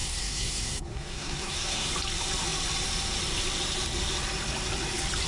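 Water running from a push-button bathroom tap into a ceramic sink: a steady rush that turns brighter and splashier about half a second in.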